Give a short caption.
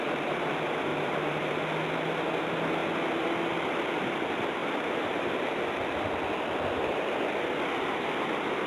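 Muddy river water rushing over a shallow riffle, a steady loud rush.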